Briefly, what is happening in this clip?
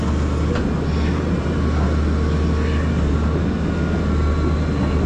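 Volvo EC220DL excavator's diesel engine running steadily under load, with a steady hydraulic whine over it and scattered clatters and scrapes as the stump rake drags through soil and roots.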